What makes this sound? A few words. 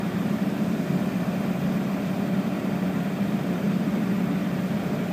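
fan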